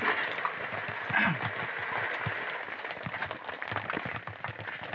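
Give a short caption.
Heavy rain on a tent.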